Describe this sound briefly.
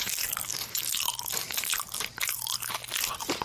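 A person chewing crunchy food close to the microphone: a long, dense run of crisp crackling crunches and bites.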